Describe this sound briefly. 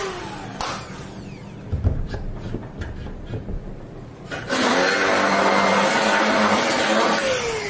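Handheld electric drill running as it bores into an aluminium door frame.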